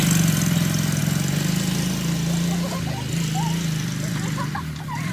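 Small youth ATV engine running steadily as it drives across the lawn, its note dipping about halfway through and then picking up again.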